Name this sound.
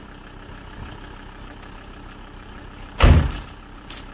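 car door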